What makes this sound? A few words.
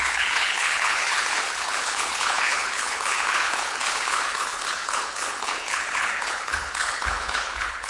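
applause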